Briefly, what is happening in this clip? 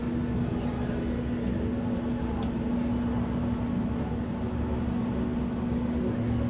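Steady low engine drone of a ship and motorboats under way, with a constant hum.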